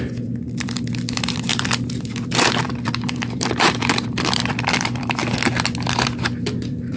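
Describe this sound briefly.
Waxed paper wrapper of a 1990 Donruss baseball card pack being torn open and crinkled by hand: a rapid run of crackles.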